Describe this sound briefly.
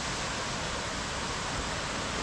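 Steady wash of ocean surf breaking on a sandy beach, mixed with wind rumbling on the microphone.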